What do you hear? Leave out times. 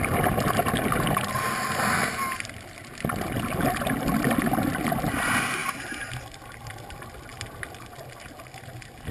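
Scuba diver breathing through a regulator, heard underwater.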